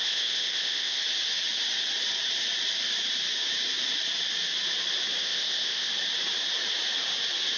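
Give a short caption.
Steady chorus of insects: an unbroken, high-pitched drone that holds the same level throughout.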